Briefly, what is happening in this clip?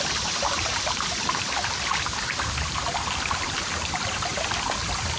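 Shallow rocky creek trickling and splashing over stones, a steady rush of water with many small drips and splashes.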